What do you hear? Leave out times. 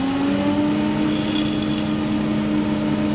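New Holland self-propelled forage harvester chopping maize at full working speed, its engine and chopper drum giving a steady high whine and drone.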